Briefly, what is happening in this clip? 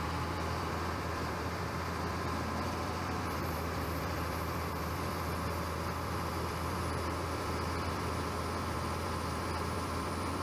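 Caterpillar 3116 six-cylinder turbo diesel of a 1994 GMC TopKick truck idling steadily.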